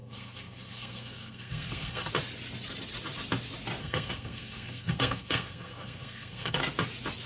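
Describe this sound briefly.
Paper shop towel rubbed over the inside of a warm cast iron skillet, wiping a very thin coat of oil into the seasoning, with scattered light knocks and clicks.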